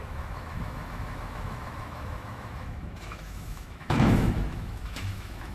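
Tipper dump truck engine running while the raised bed empties its load of soil, with a sudden loud bang about four seconds in that trails off over about a second.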